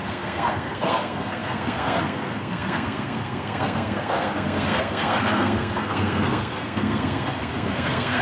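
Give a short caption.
Loaded coal train cars rolling past at close range: steel wheels clicking and clattering over the rails amid a continuous heavy rumble.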